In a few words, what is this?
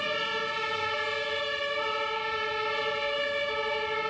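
siren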